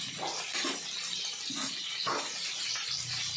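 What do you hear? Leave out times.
Stovetop cooking: a steady frying hiss with a metal spoon knocking and scraping against the pan several times as coriander leaves are stirred into the chicken masala.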